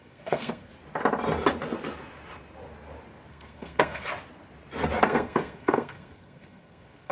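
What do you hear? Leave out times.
Potting soil being pressed down by hand and added with a small trowel around a thick branch cutting in a plastic pot: several irregular bursts of rustling and scraping.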